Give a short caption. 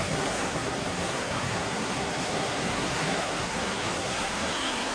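Ocean surf.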